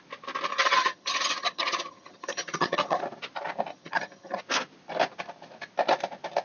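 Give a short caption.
Hand assembly of 3D-printed PLA plastic parts with metal screws: irregular clicks, taps and short scraping sounds as the plastic pieces, knurled thumbscrews and bolts are handled and fitted together.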